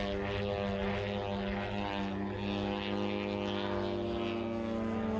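Radio-controlled aerobatic model airplane flying overhead, its motor and propeller giving a steady buzzing drone of several pitched tones that wavers slightly in pitch as it manoeuvres.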